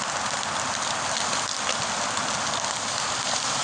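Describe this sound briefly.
Ham and mushrooms frying in a pan on a Trangia camp stove, sizzling steadily with fine crackles and pops, while a spoon stirs them.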